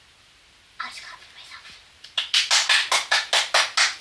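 A young girl laughing in a quick run of about ten breathy bursts, after a soft whisper-like breath about a second in.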